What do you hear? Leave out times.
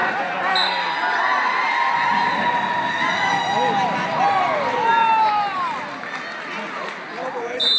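Spectators shouting and cheering on wrestlers in a gymnasium, many voices overlapping, some calls drawn out.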